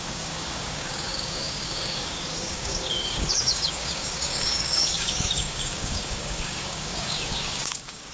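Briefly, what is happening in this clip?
Outdoor lakeside ambience: birds chirping over an uneven low rumble of wind on the microphone.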